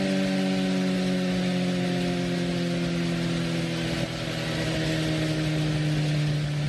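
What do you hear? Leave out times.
2023 BMW S1000RR's inline-four with an Akrapovič full exhaust running in sixth gear on a chassis dyno.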